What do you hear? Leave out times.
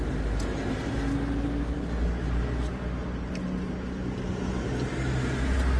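Low, steady rumble of a car's engine and cabin noise from inside the car, with a few faint hums that shift in pitch now and then and a few small clicks.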